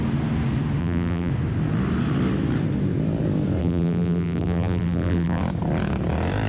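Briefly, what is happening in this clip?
Racing quad (ATV) engines running and revving, a steady drone whose pitch rises and falls as the throttle changes.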